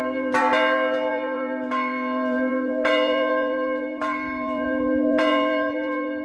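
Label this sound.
bell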